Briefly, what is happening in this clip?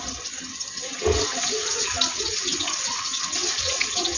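Soya chaap sticks deep-frying in hot oil in a kadhai: a steady sizzle with fine crackling that grows louder as more pieces go into the oil.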